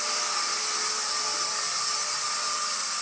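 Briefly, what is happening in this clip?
Walkera V120D02S RC helicopter in flight: its electric motor and rotor blades make a steady high-pitched whine, its pitch shifting slightly as the helicopter hovers and manoeuvres.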